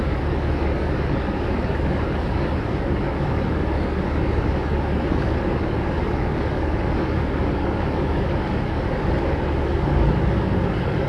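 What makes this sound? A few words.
boat engine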